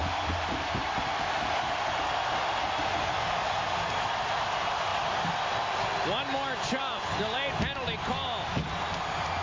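Large hockey arena crowd cheering, a dense steady roar. In the last few seconds, individual shouts and whoops stand out above it.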